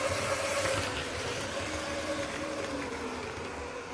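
Triang Blue Pullman model train's motor bogie whirring as the train runs along the track: a steady buzzing whine that wavers slightly in pitch.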